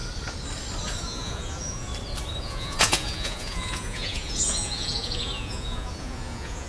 Soundscapes > Nature
Recorded that sound by myself with Recorder H1 Essential